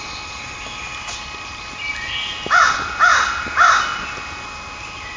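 A crow cawing three times in quick succession, about half a second apart, midway through.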